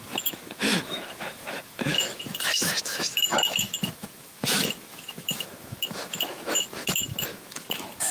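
A Malaklı shepherd dog sniffing and pawing at a mouse in dry grass: snuffling breaths and rustling, with a run of quick, evenly spaced sniffs near the end as it noses between rocks.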